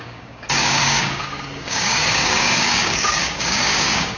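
A powered driver tightening the screw of a steel band clamp (the front harness) on a GBU-54 bomb body, running in two long stretches that start suddenly about a second in.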